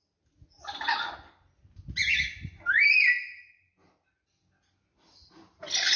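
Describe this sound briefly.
Caged lories (nuri parrots) calling loudly in separate calls with pauses between: some are whistled calls that rise and fall in pitch, others are harsh, rough screeches, about six in all.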